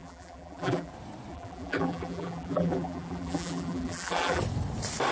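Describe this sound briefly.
Toy RC boat's small electric motor and propeller running in repeated short bursts of throttle, a whine with water churning, heard from on board the boat.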